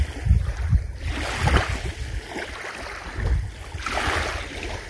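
Wind gusting across the microphone, strongest in the first two seconds, over the hiss of small waves lapping at the lake's edge.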